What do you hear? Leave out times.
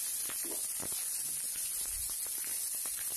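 Wooden spatula scraping and knocking irregularly against an aluminium kadhai as chopped onions and green chillies are stirred, over a steady hiss of the vegetables frying in oil.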